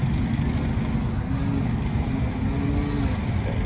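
Small electric RC plane's brushless motor and propeller whining overhead, the pitch swelling and falling twice as the throttle is worked. A loud low rumble underlies it.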